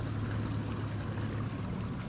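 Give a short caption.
A boat's engine running steadily with a low hum, with water splashing and trickling along the hull.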